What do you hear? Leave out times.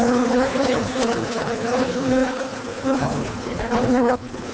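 Honeybees buzzing around an open hive: a dense, steady hum of many bees with a wavering pitch, broken by a few short knocks.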